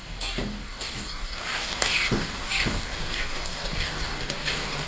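Ackee and saltfish with peas, onion and peppers sizzling in a frying pan while being stirred, the utensil scraping against the pan. The sizzle grows louder about a second in.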